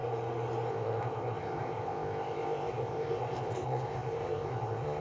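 Steady low hum of a running kitchen range hood fan. About three and a half seconds in, there are a couple of faint light clicks of cutlery.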